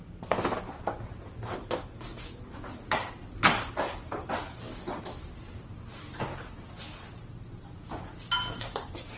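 Large flexible boards being handled: scattered taps, knocks and rustles as they are pulled apart, bent and lifted.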